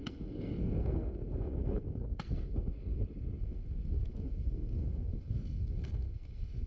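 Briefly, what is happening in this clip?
Wind buffeting the microphone in a steady low rumble, with many scattered sharp clicks and cracks at irregular intervals.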